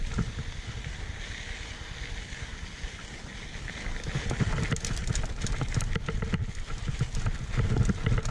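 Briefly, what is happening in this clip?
Mountain bike ridden over a hard-packed track of volcanic sand and stones.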